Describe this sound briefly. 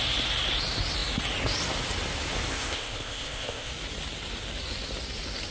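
Heavy rain pouring down on forest leaves, a steady hiss whose level shifts abruptly a few times.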